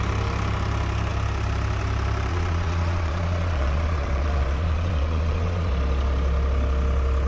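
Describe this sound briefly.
Tractor's diesel engine running steadily as it pulls a mounted potato planter through the soil, a loud, even drone.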